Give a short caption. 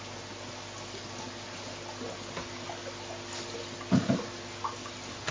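Aquarium air pump humming steadily while air-driven sponge filters bubble and drip at the water surface.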